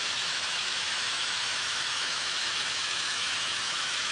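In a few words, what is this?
hiss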